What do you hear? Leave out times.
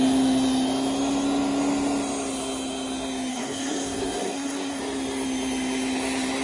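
Handheld motorised rotary brush running steadily with a held motor hum as its bristle drum spins against artificial turf, brushing up the matted pile.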